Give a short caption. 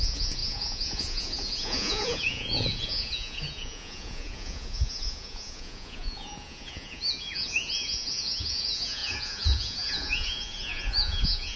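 Several wild birds chirping and calling: short rising and falling whistles.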